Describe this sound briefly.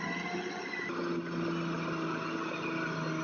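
Caterpillar crawler bulldozer's diesel engine running under load as it pushes earth, its pitch wavering.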